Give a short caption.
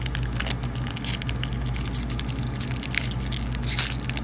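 Foil wrapper of a Pokémon Fusion Strike booster pack being torn open by hand.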